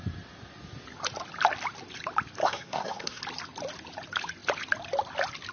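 Water splashing and sloshing in a plastic tub as a hand swishes a plastic toy through it. Irregular small splashes and drips start about a second in.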